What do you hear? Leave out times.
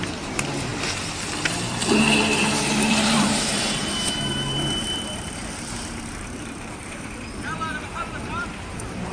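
Voices talking, unclear and not close, over a steady outdoor background hum.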